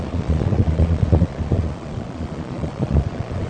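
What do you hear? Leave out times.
Gulf of Mexico surf breaking and washing up the beach, with wind buffeting the phone's microphone in gusts.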